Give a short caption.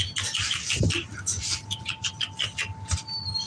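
American bully puppies squeaking with high, thin whines and scrambling about in a wire playpen.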